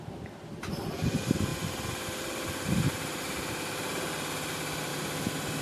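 Electric multiple-unit passenger train approaching along the track. About half a second in, a steady whine with many fixed tones, over a noise of wheels on rails, comes in and holds. Wind buffets the microphone.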